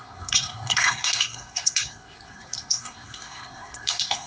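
Doughnuts frying in hot oil: irregular small pops and crackles of spitting oil over a faint sizzle, coming more thickly near the end.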